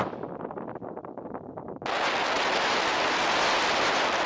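A single shot from a muzzle-braked sniper rifle: a sharp crack followed by a rolling echo that dies away over about two seconds. About two seconds in, a steady loud rushing noise like wind on the microphone takes over.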